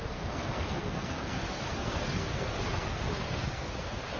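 Sea surf washing and breaking over rocks along a rocky volcanic shoreline, a steady rushing.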